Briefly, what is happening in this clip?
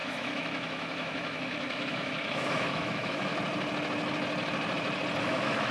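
1988 Mack MS300T cab-over mid-liner's diesel engine idling steadily.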